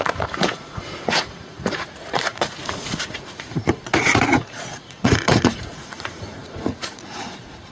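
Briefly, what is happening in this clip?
Irregular metallic clinks, clicks and knocks of cut steel bicycle spokes being worked loose from an electric-bike hub motor, with a few sharper strikes and a brief metallic ring early on.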